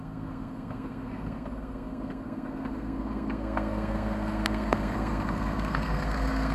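A sailboat's inboard engine running steadily under way: a constant hum with a low, even throb that grows louder toward the end. Two sharp clicks about four and a half seconds in.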